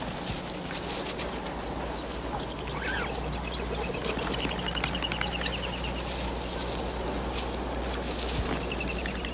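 Soft scratching and rustling patter of Cape ground squirrels foraging and nibbling at their burrow. A faint high trill comes in a few times over a low steady hum.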